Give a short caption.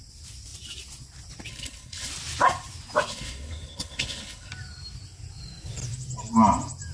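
Cattle mooing.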